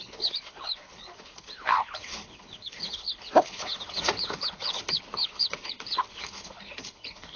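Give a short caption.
Chicks peeping continuously in short, high, falling peeps while a hen clucks now and then and beaks peck sharply at feed on a plastic tray.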